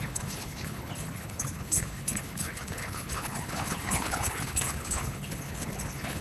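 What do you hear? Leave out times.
Dogs playing and chasing each other on grass, with a few faint short whines over irregular thumps and scuffs.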